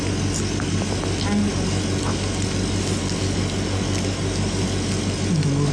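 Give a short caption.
Steady low machine hum.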